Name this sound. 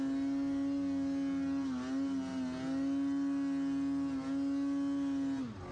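snowmobile engine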